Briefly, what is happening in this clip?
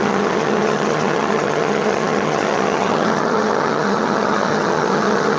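Large axial fan of a corn (grain) dryer running: a loud, steady rush of air with a constant hum under it.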